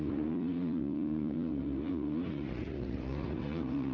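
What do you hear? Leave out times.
Motocross bike engine running hard at racing speed, recorded from the bike itself. Its pitch rises and falls repeatedly as the throttle is worked and gears are shifted.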